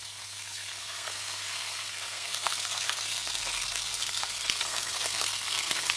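Small sprat fish frying in hot oil in a frying pan: a steady sizzle full of small crackles and pops, getting a little louder about two and a half seconds in.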